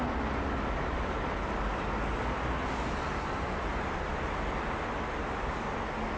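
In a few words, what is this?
traffic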